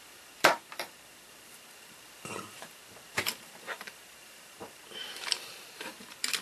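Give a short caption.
Scattered light clicks and taps of craft supplies being picked up and handled on a work surface, likely as a glitter-glue bottle is fetched.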